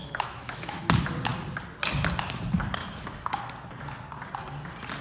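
Table tennis ball clicking sharply and irregularly off paddles and the table, with a few dull low thumps about one and two seconds in.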